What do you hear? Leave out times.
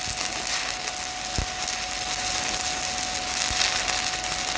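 Stick-welding arc burning a 7018 electrode, crackling and sizzling steadily, with a few sharp pops.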